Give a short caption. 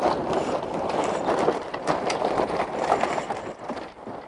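A sailing yacht going through a tack.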